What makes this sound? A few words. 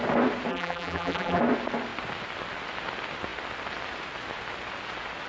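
bang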